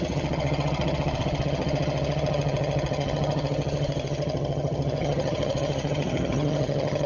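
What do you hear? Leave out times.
CT200U mini bike's small single-cylinder four-stroke engine running under the rider, throttle rising and falling.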